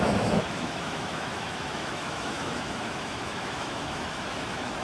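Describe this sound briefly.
Muddy, flood-swollen river flowing.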